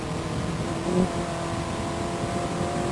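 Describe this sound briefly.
Open-wheel single-seat race car's engine running steadily under power, heard from an onboard camera on the car.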